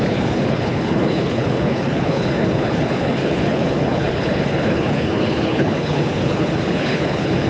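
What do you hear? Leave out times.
Steady, even rumble of distant city traffic and electric commuter trains heard from high above, with no single pass standing out.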